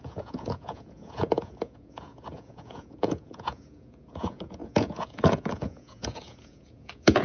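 Clear plastic blister packaging crinkling, cracking and scraping in irregular short bursts as a toy accessory is worked out of it. The loudest crackle comes near the end.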